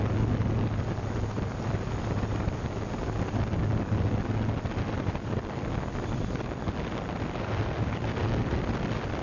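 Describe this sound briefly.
A multicopter's electric motors and 15x5.5 propellers running in flight, a steady hum close to the microphone.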